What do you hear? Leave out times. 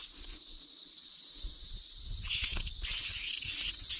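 Steady high-pitched drone of a summer insect chorus.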